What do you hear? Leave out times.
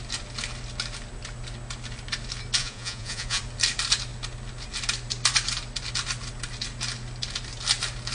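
Type C 46 mm mini 4x4x4 puzzle cube being turned rapidly by hand during a timed solve.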